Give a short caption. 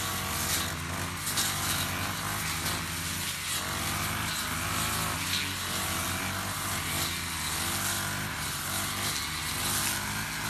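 Honda UMK450T brush cutter's GX50 four-stroke engine running hard as its two-tooth blade cuts tall grass, the engine pitch shifting up and down as the throttle is worked. Short sharp swishes and ticks come through as the blade strikes the grass stems.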